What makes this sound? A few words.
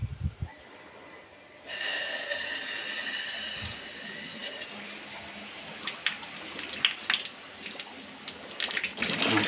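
running water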